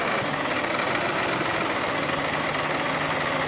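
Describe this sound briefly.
Solis 50 compact tractor's diesel engine running as its front loader carries a bulk bag of feed.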